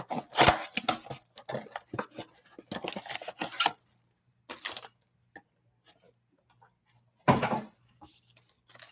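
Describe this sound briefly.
Gloved hands handling trading card packaging.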